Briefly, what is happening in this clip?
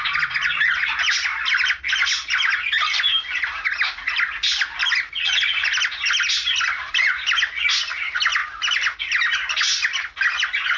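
Cockatiels calling in their breeding-season chatter: continuous squawks and warbling with hardly a pause.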